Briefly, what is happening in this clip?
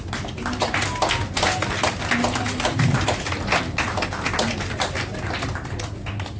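An audience clapping in a hall.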